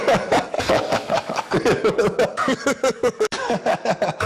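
A man laughing hard and long in rapid, repeated bursts of ha-ha.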